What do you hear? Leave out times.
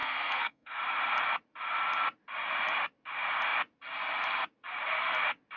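HanRongDa HRD-747 scanner radio on shortwave AM, stepping from channel to channel through the 9 MHz band. The static hiss is cut by a brief mute and a tick at each step, and it swells back up after each one, with faint whistles.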